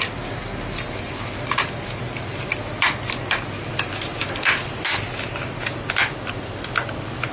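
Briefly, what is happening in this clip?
Sharp, irregular clicks and snaps, about fifteen, some louder than others, from the 7-inch VIA WM8650 tablet's case clips snapping into place as its edges and corners are pressed together.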